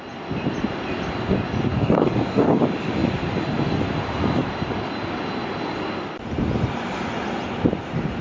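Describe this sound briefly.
Jet engines of a four-engine Boeing 747 running at taxi power.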